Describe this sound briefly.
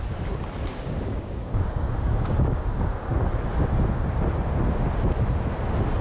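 Surf breaking and washing up the beach, with wind buffeting the microphone.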